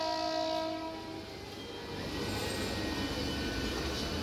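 Eastern Railway EMU local train running past the platform. Its horn sounds once at the start and cuts off about one and a half seconds in, leaving the steady rumble of the coaches rolling by.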